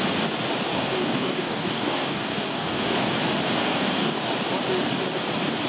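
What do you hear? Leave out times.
Karst spring's river in spate after heavy rain, crashing down a cascade as whitewater.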